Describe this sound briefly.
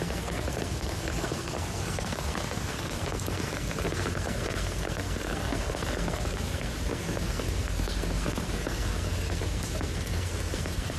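Steady rain falling on a wet paved path, heard as many small, quick drop ticks over a soft hiss.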